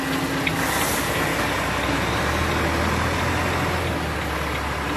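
Container truck's diesel engine running while the rig reverses slowly, its low hum growing stronger about two and a half seconds in. A short hiss comes about a second in.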